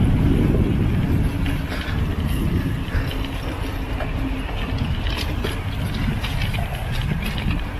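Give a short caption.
A bicycle rolling along a rough dirt track: a steady low rumble with light rattles and clicks.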